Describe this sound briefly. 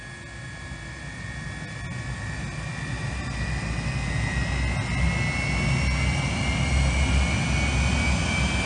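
Rolls-Royce Avon turbojet started by its cartridge starter.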